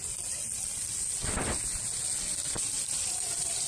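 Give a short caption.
Eggplant and fish fat (macher tel) sizzling steadily in hot oil in a wok.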